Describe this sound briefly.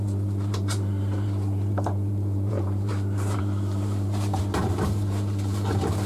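Engine parts handled on a workbench, with scattered light clicks and knocks over a steady electrical hum.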